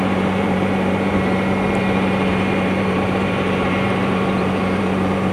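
Steady low mechanical hum: a machine or motor running at a constant pitch under a faint even hiss, with no change.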